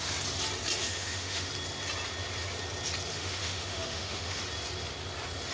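A steady low engine hum under a noisy hiss, with a few faint clicks.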